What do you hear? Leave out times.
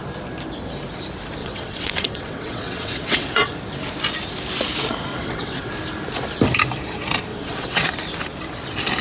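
A hand tool scraping and digging through dry chicken-coop litter of droppings and wood shavings, with irregular scratches and sharp clinks.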